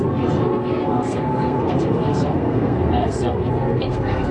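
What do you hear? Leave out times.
Steady low drone of a whale-watch boat's engines heard inside its enclosed passenger cabin, under the chatter of many passengers.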